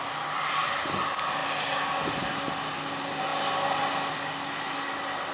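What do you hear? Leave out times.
McDonnell Douglas MD-11 freighter's three turbofan engines at taxi power as it rolls past. The sound is a steady jet whine over a low hum, swelling a little a couple of times.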